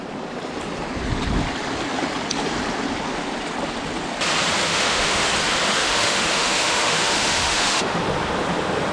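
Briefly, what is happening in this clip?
Water running over a rocky riverbed.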